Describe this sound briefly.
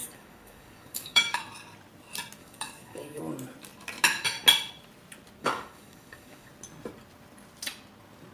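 Metal spoon and fork clinking and scraping against ceramic plates while food is cut and scooped: irregular sharp clinks, a few of them ringing briefly.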